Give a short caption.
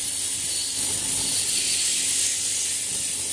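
Bench grinder running with a wire wheel, a steel spanner held against the spinning wire brush to clean it: a steady motor hum under a high scratching hiss.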